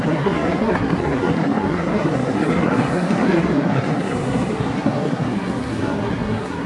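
Wind buffeting the microphone, a steady rough rushing noise, mixed with the low rumble of the harbour.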